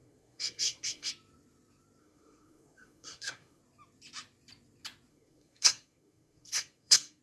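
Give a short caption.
Pet budgerigar giving short, sharp chirps and squawks.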